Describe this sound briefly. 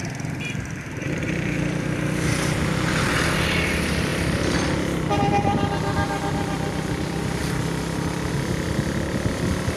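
Motorcycle riding along a road at speed: steady engine and road noise with wind rushing over the microphone.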